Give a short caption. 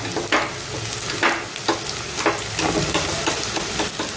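Sliced onions sizzling in hot oil in a nonstick wok, with a steady frying hiss. A spatula stirs them now and then, scraping and knocking against the pan.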